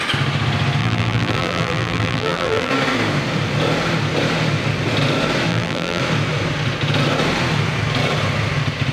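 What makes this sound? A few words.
motorcycle exhaust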